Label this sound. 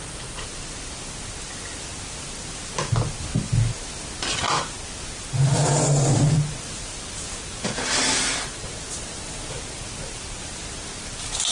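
pouring liquid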